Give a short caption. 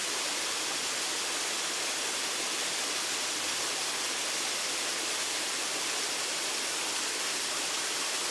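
Steady rushing, hissing noise of aquarium aeration: air bubbling up through box filters in the fish tank.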